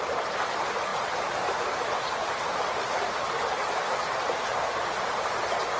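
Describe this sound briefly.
Shallow creek babbling steadily over rocks, an even, continuous rush of running water.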